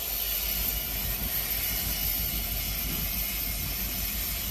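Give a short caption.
Kansas City Southern diesel freight locomotives running past close by and drawing away down the track: a steady, loud diesel engine roar with rumbling rail noise.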